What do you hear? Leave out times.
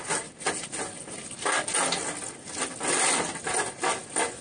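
Water sloshing and splashing in a large metal washbasin as something is washed by hand, with irregular knocks of the metal.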